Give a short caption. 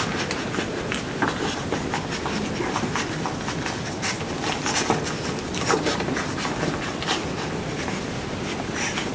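Litter of 17-day-old whippet puppies suckling at their mother's teats: a faint, continuous stream of small irregular wet clicks and smacks, with a few louder clicks here and there.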